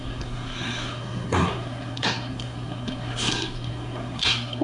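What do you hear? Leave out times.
Close-miked eating sounds: wet chewing and smacking of pig feet and collard greens, with scattered short sharp clicks of fork and dishes.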